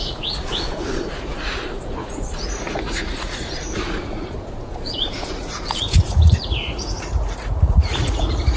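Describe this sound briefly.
Small birds chirping now and then in short high calls, over light clicks and rustling of logs being lashed with twine.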